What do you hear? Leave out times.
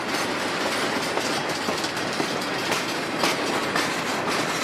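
Freight train cars rolling past at close range: steel wheels clicking over rail joints in a steady clickety-clack over a continuous rumble and rattle.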